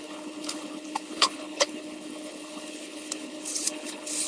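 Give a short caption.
Scattered clicks and knocks of handling.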